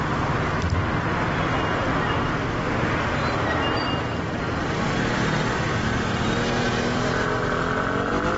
Hankou St., Chenggong Township - In front of the convenience store
In front of the convenience store, Traffic Sound
Zoom H2n MS +XY